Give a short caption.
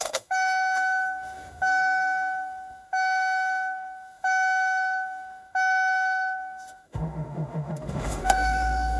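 2008 LMM Duramax 6.6 L V8 turbo-diesel cold-started at 8 degrees, heard from inside the cab.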